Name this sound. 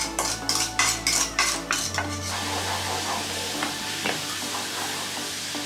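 stirring pan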